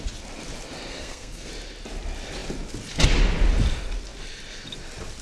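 Rustling and handling noise, with one heavy, low thump about two and a half seconds in that dies away over nearly a second.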